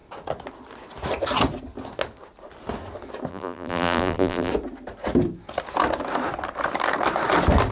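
Cardboard box being opened by hand: flaps scraping and folding back, and packaging rustling and crinkling as the wrapped contents are slid out, with a dull knock near the end.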